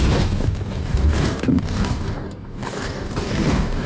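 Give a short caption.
Rummaging through a dumpster: plastic trash bags crinkling, cardboard boxes being shifted and a white metal wire shelf rattling as it is pulled free.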